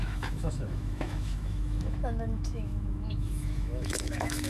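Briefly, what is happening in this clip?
Steady low rumble and hum inside a train carriage.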